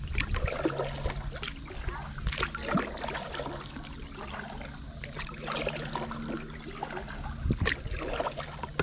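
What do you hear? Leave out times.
Water splashing and dripping from paddle strokes as a kayak moves along a slow river, with many small ticks and trickles.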